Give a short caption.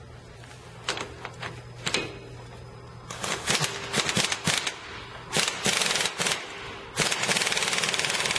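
Impact wrench hammering, driving the forcing screw of a heavy-duty U-joint puller to press a universal-joint bearing cap out of a driveshaft yoke. It comes in short bursts.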